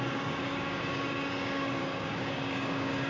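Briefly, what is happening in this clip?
Vacuum cleaner running steadily, a constant motor hum over a broad rushing noise.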